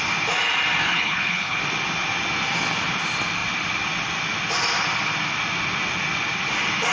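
Steady mechanical whir with a constant high whine, swelling louder briefly a few times.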